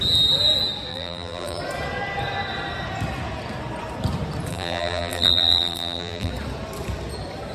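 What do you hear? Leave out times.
Echoing sports-hall ambience between rallies.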